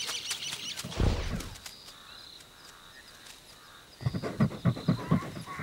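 Cape porcupine snuffling as it forages nose-down. A brief rustle of quills comes first, then a low snort about a second in, and near the end a quick run of about eight sniffs. Faint bird calls sound in the gap.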